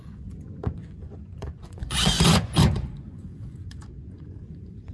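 A Metabo HPT cordless impact driver runs for just under a second, about two seconds in, driving a neoprene-washered roofing screw through a pipe boot's metal flange and the steel roof panel. A few faint ticks of handling come before it.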